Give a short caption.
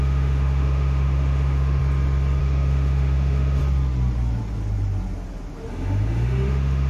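Engine of a truck-mounted boom lift running steadily, driving the boom.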